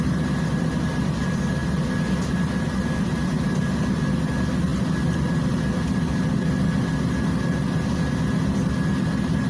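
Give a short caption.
Volgabus 5270G2 city bus's Yuchai CNG engine idling steadily while the bus stands in traffic, heard from inside the passenger cabin as a low, even hum with a thin steady whine above it.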